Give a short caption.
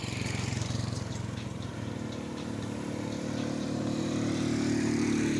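Motor vehicles passing close on the road, their engine sound swelling and fading.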